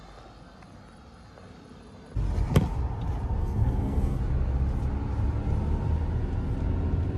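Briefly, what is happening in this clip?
Car driving.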